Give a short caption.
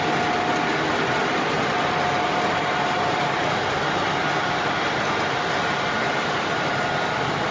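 Twin-screw extruder line running: a steady industrial machine drone with faint steady hum tones.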